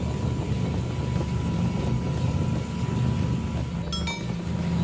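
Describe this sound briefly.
Small fishing boat's engine running steadily under way, a low rumble mixed with wind on the microphone.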